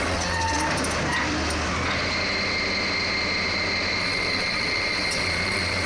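Old Hitachi tracked excavator's diesel engine running steadily while the machine moves on the trailer deck. A steady high whine joins about two seconds in and holds almost to the end.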